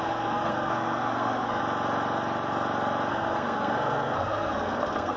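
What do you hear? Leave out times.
Briggs & Stratton Intek 17 hp engine of a John Deere L100 riding mower running steadily.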